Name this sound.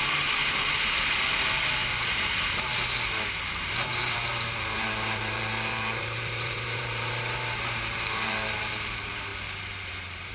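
race car engine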